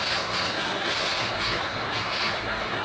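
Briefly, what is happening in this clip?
Interior noise of a Vivalto double-deck passenger coach running at speed: a steady rumble of wheels on rail with a series of short hissing swishes coming at uneven intervals, over a faint, thin, steady high whine.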